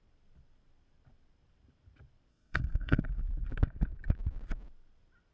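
Action camera jostled and scraped over a gravel dirt trail: a sudden loud burst of knocks, scrapes and rumble on the microphone starting about two and a half seconds in and lasting about two seconds.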